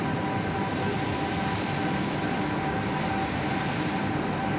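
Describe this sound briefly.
Overhead ladle crane in a steel-plant bay running: a steady, dense mechanical noise with several constant high whining tones over it.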